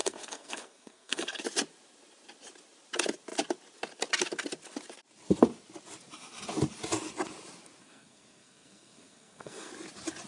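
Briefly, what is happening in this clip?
Cardboard box rustling, scraping and bumping irregularly as a Sphynx cat moves and paws around inside it.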